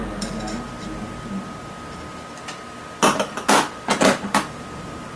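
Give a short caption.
Fingers picking at and lifting the thin plastic sheets behind a MacBook Air LCD panel: scattered sharp clicks and taps in small clusters, over a faint steady tone.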